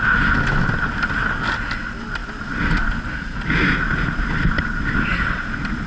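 Ice canoe under way: wind on the microphone with scattered knocks, the sharpest about four and a half seconds in, over a steady high-pitched whine.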